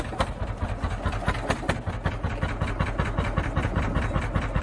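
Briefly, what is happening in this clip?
An engine running slowly and evenly.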